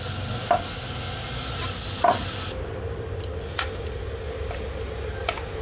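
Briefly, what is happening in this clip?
Scattered clicks and knocks of hand tools and metal parts being handled.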